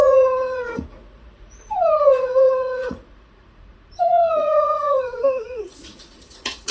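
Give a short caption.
A dog whining.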